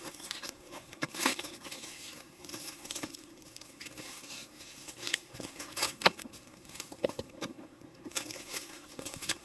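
Footsteps crunching through dry leaf litter and twigs: irregular rustles and small snaps.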